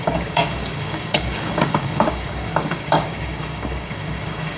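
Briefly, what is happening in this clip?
Utensil stirring a thick shredded chicken and carrot filling in a stainless steel pot on the stove, with a few light clicks of the utensil against the pot's metal.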